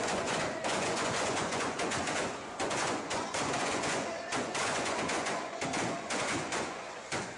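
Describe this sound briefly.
Firecrackers packed inside a burning Ravana effigy going off in a rapid, almost unbroken run of loud bangs.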